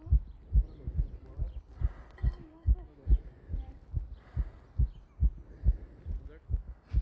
Sound effects > Human sounds and actions
Fast heartbeats after 3000m run
just put my phone on my chest after having ran 3000 meters (i am very out of shape so it took long lol) i was outside and not alone, so theres a bit of background noise